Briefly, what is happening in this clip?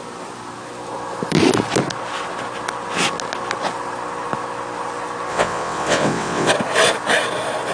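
Irregular small clicks, taps and rubbing from a turkey baster and plastic cup being handled during aquarium cleaning.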